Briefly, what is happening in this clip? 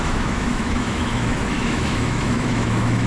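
Bicycle rolling along a dirt and gravel path and through a corrugated steel underpass.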